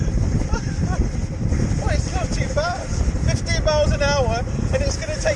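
Steady rushing, rumbling noise of a rider sliding fast down an enclosed metal tube slide. Short wordless exclamations from the rider come about two and four seconds in.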